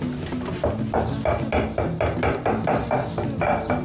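Spoon patting and beating soft, freshly cooked polenta on a ceramic plate to mould it, a quick run of soft taps about three or four a second that starts about a second in.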